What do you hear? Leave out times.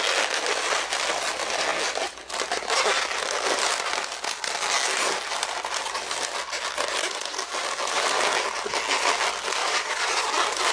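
Latex twisting balloon being twisted and worked by hand: continuous rubbery squeaking and crackling as the inflated latex rubs against itself and the fingers.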